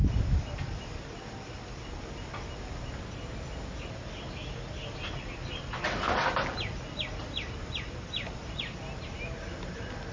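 Outdoor ambience with a bird calling: a run of about seven quick, short, descending high notes about five and a half seconds in, with fainter chirps around it. A dull low thump sounds at the very start, and a brief rustling noise comes just before the bird's run.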